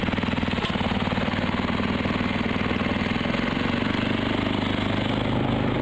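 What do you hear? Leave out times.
Engine of an old Ariens walk-behind snowblower running steadily on a cold test start after its recoil starter was repaired.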